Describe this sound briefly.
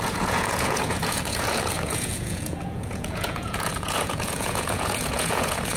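Potato chips being chewed: irregular, crisp crunching and crackling.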